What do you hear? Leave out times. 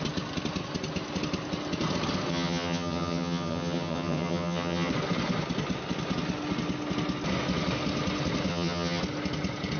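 Replica S&S 1948 Harley-Davidson Panhead V-twin engine running steadily at idle.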